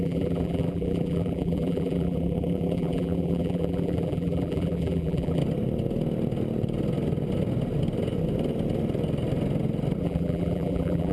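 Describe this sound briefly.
Go-kart engine running hard, recorded close up on board the kart, its pitch rising and falling without let-up.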